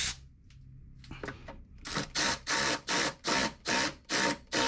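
Ratchet with a 10 mm socket tightening the small bolts that hold the washer fluid reservoir. A few loose clicks and knocks come first, then about two seconds in it settles into steady ratcheting in quick strokes, a short rasping burst about three times a second.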